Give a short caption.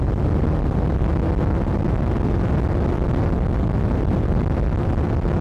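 Suzuki Hayabusa's inline-four with Race Fit aftermarket exhausts accelerating hard on the road up to about 140 km/h.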